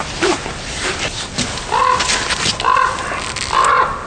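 Three short calls of a crow-family bird, about a second apart, after a few clicks and crunches of a brown bear chewing on a moose carcass.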